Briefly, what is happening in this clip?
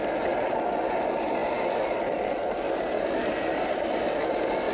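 A 1/10-scale RC crawler's 540-size brushed electric motor and gear train whining as it drives through wet mud, the pitch rising and falling with the throttle. Its tyres churn the mud.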